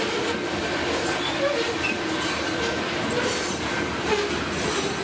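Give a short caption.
A BNSF freight train of covered hopper cars rolling past: a steady, unbroken noise of steel wheels on rail, with a steady whine held throughout.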